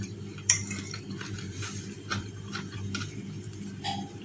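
Metal fork clicking and scraping on a ceramic plate while cutting into cornflake-crusted chicken: scattered light clicks, one sharper about a second in, over a faint steady low hum.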